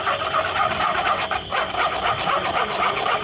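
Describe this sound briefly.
Silicone spatula pressing strawberry purée through a fine metal sieve.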